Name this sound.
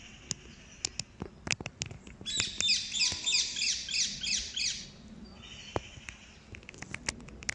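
bird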